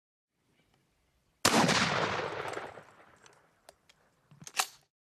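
A single 12-gauge shotgun shot with 00 buckshot: one sharp blast whose echo dies away over about a second and a half. A short clatter of clicks follows near the end.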